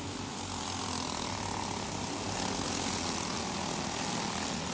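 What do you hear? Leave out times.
A field of box stock racing karts running laps at race speed.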